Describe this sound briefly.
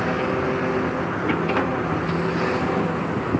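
Hydraulic excavator's diesel engine running steadily as the bucket works through sand and gravel.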